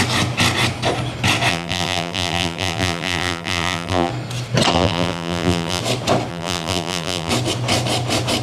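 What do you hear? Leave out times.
Small wire brush scrubbing rust from the threads of a steel plane screw held in locking pliers, in quick back-and-forth strokes with two brief pauses.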